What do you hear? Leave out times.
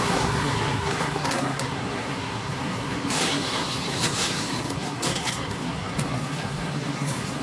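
Road traffic: motor vehicles passing close by one after another, their engines swelling and fading.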